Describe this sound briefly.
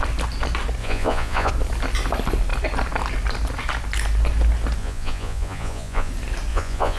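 Close-miked chewing of seasoned raw beef tartare (yukhoe).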